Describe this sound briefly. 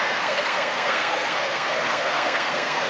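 Steady rush of a shallow rocky stream flowing over boulders.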